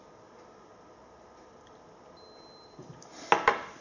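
A small glass beaker set down on a lab bench: two quick knocks of glass on the worktop near the end, after a stretch of quiet room tone.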